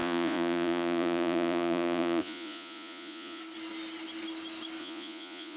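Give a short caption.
Heavy drilling machine running, a steady motor hum with workshop noise.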